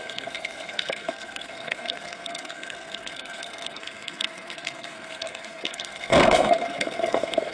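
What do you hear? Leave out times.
Underwater crackle of many small clicks over a faint steady hum.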